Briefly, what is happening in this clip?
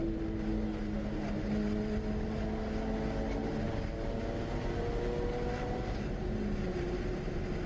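Mazda RX-8's twin-rotor Wankel rotary engine pulling hard at track speed.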